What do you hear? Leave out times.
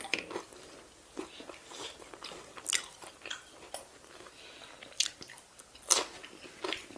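Two people eating rice and pork curry by hand, close to the microphone.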